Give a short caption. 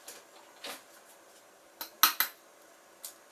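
Eggs being tapped on the rim of a metal mixing bowl and cracked into it.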